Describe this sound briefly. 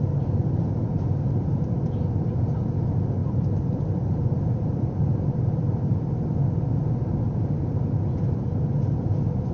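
Steady cabin noise inside an Airbus A350-900 in flight: a low, unchanging rumble of airflow and the Rolls-Royce Trent XWB engines, with a faint steady hum.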